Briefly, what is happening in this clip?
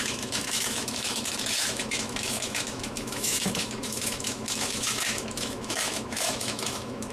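Foil wrapper of a 2021 Chronicles Draft Picks trading-card pack being torn open and crinkled by hand: an irregular run of sharp crackles.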